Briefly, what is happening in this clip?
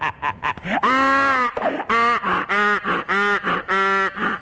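A man laughing loudly and theatrically: a run of quick cackling.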